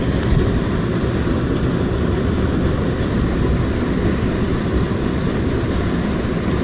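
Steady low rumbling noise on a body-worn camera's microphone, with one faint tick about three quarters of half a second in.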